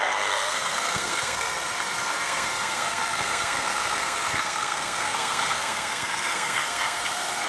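Husqvarna 420 EL 2000 W corded electric chainsaw cutting wood: the motor spins up with a steady whine for about seven seconds. Near the end the trigger is released and the motor winds down.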